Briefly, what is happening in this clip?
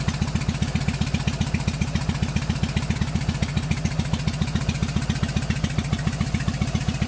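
2003 Yamaha XVS1100 V-Star's air-cooled V-twin engine idling steadily with an even pulse.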